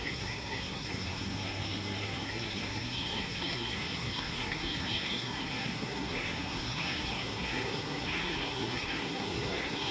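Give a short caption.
Natural outdoor ambience.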